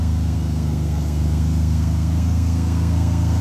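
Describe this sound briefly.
Heavy diesel truck engine running close by.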